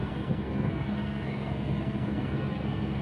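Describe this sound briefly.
A heavy engine running steadily with a low drone.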